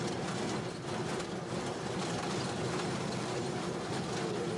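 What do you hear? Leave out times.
Old four-by-four jeep driving over a desert sand track, heard from inside the cab: the engine runs steadily while the bodywork keeps up a stream of knocks and rattles.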